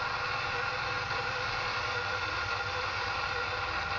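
Kenworth T2000 semi-truck's diesel engine running steadily, heard from inside the cab.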